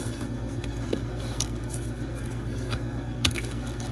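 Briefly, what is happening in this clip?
Scattered light clicks and taps of plastic dessert cups and lids being handled, over a steady low hum.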